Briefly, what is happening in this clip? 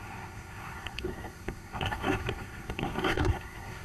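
Wind rushing over an action camera's microphone in flight under a paraglider.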